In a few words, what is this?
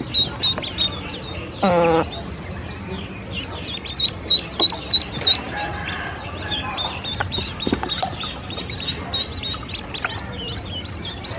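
duckling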